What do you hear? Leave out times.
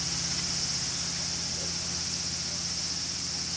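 A steady mechanical hum under a high-pitched buzz, with faint scattered chirps and ticks.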